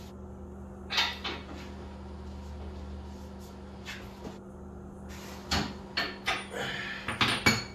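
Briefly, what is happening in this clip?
Hand wrenches clinking and knocking on a motorcycle's rear axle nuts as they are worked loose.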